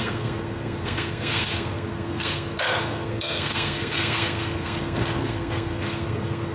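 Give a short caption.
A spoon scraping a bowl in irregular short strokes as a topping is spooned onto fish in aluminium foil, with the foil rustling.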